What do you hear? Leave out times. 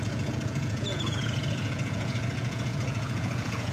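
Boat engine running steadily: an even motor hum with no change in speed.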